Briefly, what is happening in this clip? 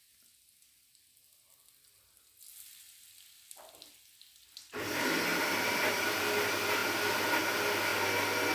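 Semolina-coated surmai (kingfish) pieces shallow-frying in hot oil in a pan.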